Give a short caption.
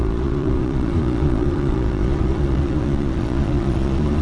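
Car engine under hard driving on a racetrack, heard from inside the cabin.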